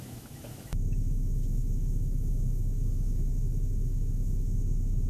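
Loud, steady low rumble of a vehicle heard from inside its cabin, starting abruptly about half a second in after a quieter opening.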